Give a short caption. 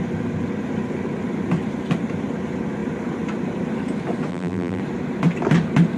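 Steady noise of wind and open water heard from a boat at sea.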